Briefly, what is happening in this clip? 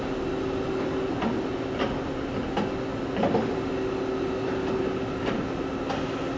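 Kitamura Mycenter 4 CNC vertical machining center running with a steady hum, its spindle spun up to nearly 10,000 RPM.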